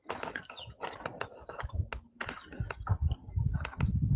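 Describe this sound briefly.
Footsteps crunching irregularly on a gravel and dirt path, with scattered clicks and rustles from the handheld camera.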